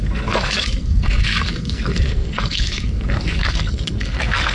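Water splashing and sloshing in shallow floodwater: many small irregular splashes over a steady low rumble.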